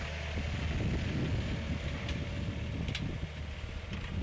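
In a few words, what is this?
tractor engine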